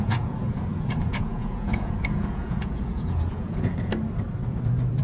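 Scattered light metallic clicks and taps as a socket, extension and ratchet are fitted onto a bolt, over a steady low hum.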